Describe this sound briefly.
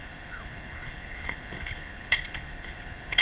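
Steel swords striking plate armour and shields in an armoured duel: about six scattered, sharp metallic clanks.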